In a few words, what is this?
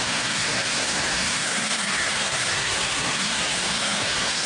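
rain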